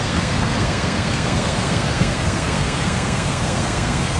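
Loud, steady rush of a big whitewater rapid pouring over granite close by.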